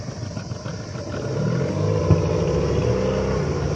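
Small boat's motor running, getting louder and picking up speed about one and a half seconds in, then holding steady.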